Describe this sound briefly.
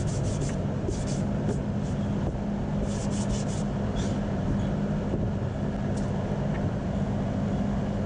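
Sandpaper rubbed by hand over a cured filler surface in short scratchy strokes, coming in a few quick runs of several strokes each, over a steady machine hum.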